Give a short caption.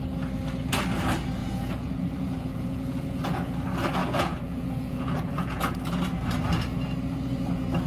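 JCB tracked excavator's diesel engine running steadily under digging load.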